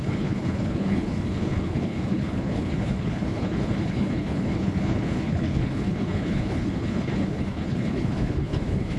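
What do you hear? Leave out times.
Steady engine and airflow roar of a Boeing 767-300ER heard inside the passenger cabin on final approach.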